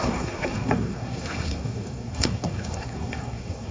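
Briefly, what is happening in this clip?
Water splashing and dripping as a caught fish is lifted out of the water into a wooden boat, with scattered knocks of handling on the boat's planks.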